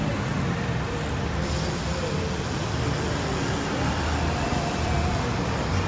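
Steady street traffic noise with a low, fluctuating rumble.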